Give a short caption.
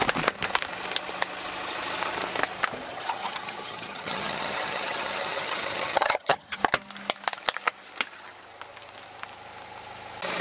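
A car engine idling while its tyre creeps over toys on rough concrete, with several spells of cracking and crunching as the toys are crushed under the tyre.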